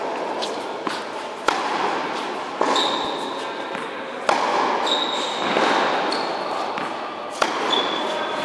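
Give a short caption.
Tennis rally.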